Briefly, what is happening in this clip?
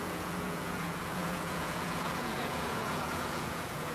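Vishal Brisk combine harvester's diesel engine running at close range, a steady drone with no breaks.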